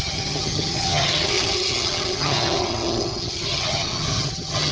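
XL Power Specter 520 radio-controlled helicopter in flight: a steady motor and gear hum under the whoosh of its main rotor blades. The sound swells loudly and falls back about every second and a half.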